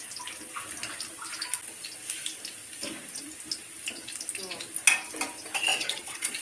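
Sliced spring onions sizzling and crackling in hot oil in a metal wok, with a spatula scraping and knocking against the pan now and then. One knock about two-thirds of the way through is louder than the rest.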